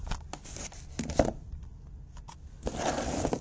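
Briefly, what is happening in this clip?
Irregular taps, knocks and crinkling rustles of plastic wrestling action figures being handled and knocked about on a cardboard box.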